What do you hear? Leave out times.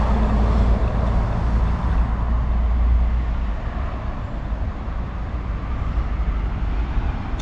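Road traffic noise.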